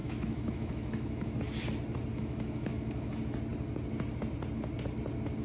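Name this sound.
hand patting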